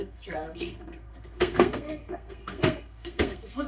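An empty plastic storage drawer knocking against the floor, several short hollow knocks over a few seconds, with brief wordless voice sounds.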